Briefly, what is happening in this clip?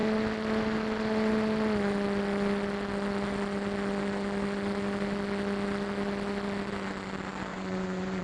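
A propeller aircraft's engine and prop drone steadily, heard from a camera on board with wind noise behind.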